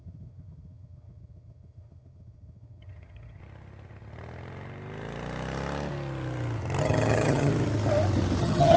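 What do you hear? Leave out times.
Motorcycle engine and rushing air while riding.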